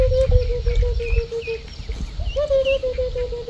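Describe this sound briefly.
Poultry calling over and over.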